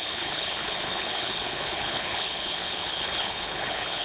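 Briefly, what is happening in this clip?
Eurocopter EC135 ambulance helicopter running on the ground: a steady, loud turbine whine over a rushing noise.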